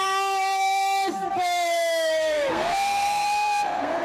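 Political slogan-shouting: a man's voice over a loudspeaker holds about three long, drawn-out calls, with a rally crowd shouting along.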